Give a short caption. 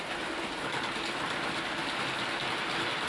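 A rake of Hornby OO gauge HAA hopper wagons running along model track.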